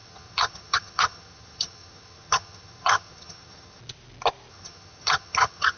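Clear slime squeezed and poked by hand, making small sharp clicking pops at irregular intervals, coming quicker near the end.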